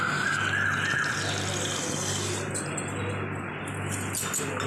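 Granulated sugar pouring into milk in a stainless steel bowl, a soft hiss for about the first second and a half, then faint background noise with a few small clicks near the end.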